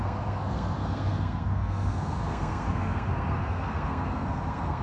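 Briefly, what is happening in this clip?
Motor of an expandable hunting blind's telescoping lift tower running steadily with a low hum as the tower retracts and lowers the blind box.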